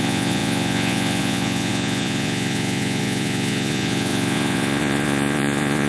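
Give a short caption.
Small 1200-watt portable petrol generator running steadily at constant speed, its engine note even and unchanging.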